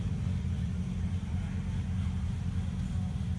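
Steady low rumble of off-road 4x4 engines idling, with faint voices in the background.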